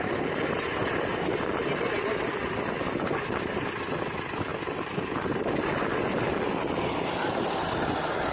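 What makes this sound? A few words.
tractor engine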